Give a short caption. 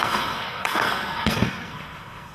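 Vulcan Knockout Punch firework going off. It starts with a few single sharp cracks.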